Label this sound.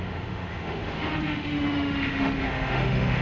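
aircraft engine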